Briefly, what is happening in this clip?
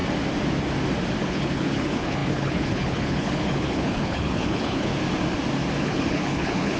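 Heavy offshore machinery running steadily: a loud, even low drone with several steady hum tones that does not change.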